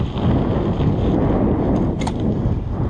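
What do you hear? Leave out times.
Wind buffeting the microphone of a bicycle-mounted action camera, together with the tyre and road noise of the bike rolling along, swelling and easing as the ride goes on.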